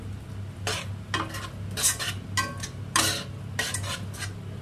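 Metal spatula stirring and scraping a thick masala-and-curd mixture around a kadhai, a stroke every half second or so, over a low sizzle from the pan.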